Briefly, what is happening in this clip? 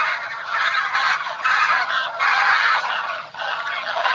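Taiga bean geese honking, many calls overlapping densely without a break, as from a calling flock.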